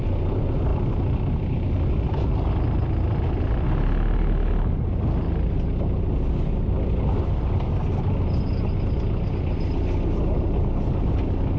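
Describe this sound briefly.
Boat engine running steadily at low revs with a low hum.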